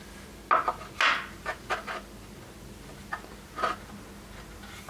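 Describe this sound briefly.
Wooden scabbard halves and a fitting knocked and clicking together while handled: a handful of short, sharp knocks.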